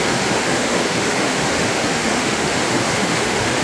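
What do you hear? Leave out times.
Steady rushing of a stream or river, a continuous even noise.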